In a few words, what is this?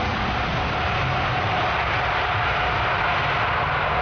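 jet airliner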